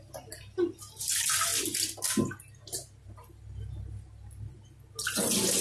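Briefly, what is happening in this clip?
Rice and lentils being washed by hand in a bowl of water in a stainless steel sink: irregular swishing splashes.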